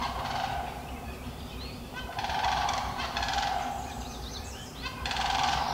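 Sandhill cranes calling: three rolling, rattling bouts of about two seconds each with short pauses between them.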